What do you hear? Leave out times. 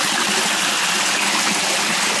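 Steady running water, like a stream flowing.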